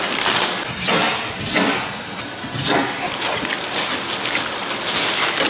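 Wet kelp sheets being lifted and worked by hand in a stainless-steel tray of broth: water splashing and dripping, with three sharp knocks in the first half.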